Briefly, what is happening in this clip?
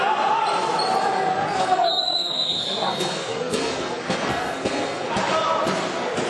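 Voices calling and chattering in a large echoing hall, with scattered knocks and clacks from play on the rink floor.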